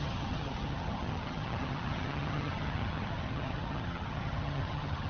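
Steady city street traffic: engine rumble and the hiss of tyres on a wet road.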